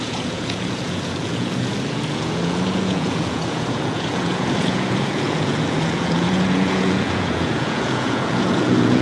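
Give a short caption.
Traffic on a road bridge.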